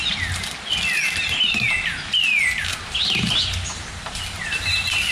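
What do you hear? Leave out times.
A songbird singing nearby: phrases of clear whistled notes, each sliding down in pitch, repeated several times over. A few sharp clicks sound in between.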